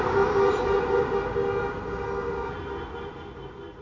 st. gallen, turkish soccer fans celebrating
after soccer game, won 3:2 against czechoslovakia. 2 cars with turkish guys passing by. recorded at about 11 p. m., june 15, 2008. - project: "hasenbrot - a private sound diary"